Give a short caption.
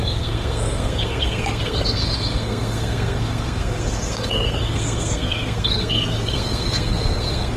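Small birds chirping and calling faintly, many short chirps and glides, over a steady low background hum.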